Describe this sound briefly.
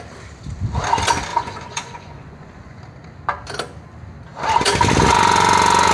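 Small portable generator engine being started on propane (cooking gas) with its petrol supply shut off: a few knocks and a brief sputter that dies.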